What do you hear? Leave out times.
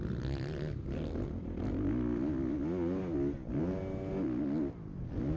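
Motocross bike engine revving hard and backing off again and again.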